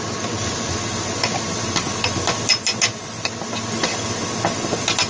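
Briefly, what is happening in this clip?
Metal spoon clinking and scraping against a ceramic bowl while stirring a soy-sauce seasoning with chopped green onions: irregular sharp clinks throughout, some in quick clusters.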